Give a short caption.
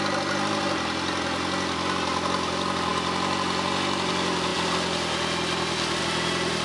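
Dune buggy engine running steadily at low speed while it drives through shallow water, with water splashing around its wheels.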